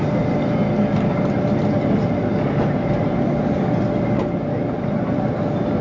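Passenger coaches of a heritage train rolling past on the track: a steady rumble of wheels on rail, with a few sharp clicks over rail joints and a steady tone running underneath.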